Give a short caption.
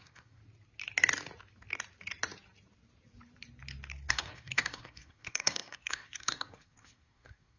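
A cat chewing, in irregular runs of crisp crunching clicks separated by short pauses.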